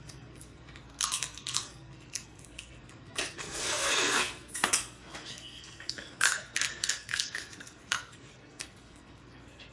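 Cooked Dungeness crab leg shells being cracked and picked apart by hand, with the meat sucked out: irregular sharp cracks and snaps, with a longer scraping stretch about three seconds in and a quick run of snaps near the end.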